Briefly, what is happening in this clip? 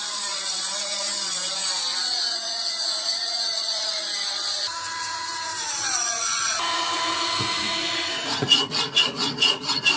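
Cordless rotary tool grinding and cutting the sprues off a cast aluminium toy car: a high whine whose pitch sags as the bit bites into the metal.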